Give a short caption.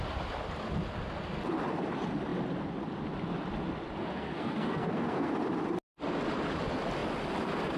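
Sea waves washing against a rocky breakwater, with wind buffeting the microphone.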